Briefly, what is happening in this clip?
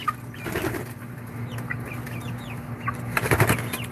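Young chickens peeping with short, falling chirps.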